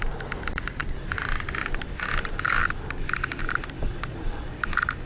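Spinning fishing reel clicking under strain from a big hooked fish: scattered sharp clicks and short quick runs of clicks, with brief hissing stretches, as line is worked against the fish.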